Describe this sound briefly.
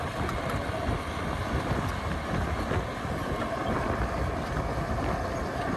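Crawler bulldozer's diesel engine working under load as the machine pushes dirt with its blade, with the steel tracks clattering.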